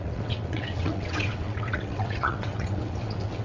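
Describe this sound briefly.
Water running into a stainless steel sink while a soapy sponge is squeezed under it by a gloved hand.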